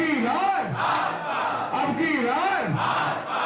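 A crowd of men shouting a short protest slogan in unison, over and over, with raised voices repeating about once a second.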